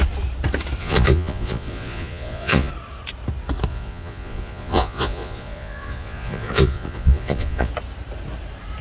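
Hard plastic seat-mount trim cover being worked loose with a small screwdriver and pulled off: scattered clicks and knocks of plastic and tool. The sharpest comes a little under three seconds in.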